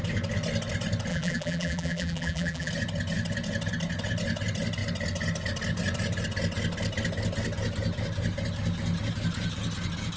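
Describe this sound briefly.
A few faint clicks.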